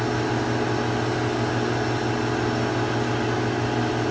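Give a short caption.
Steady low machine hum with several constant tones.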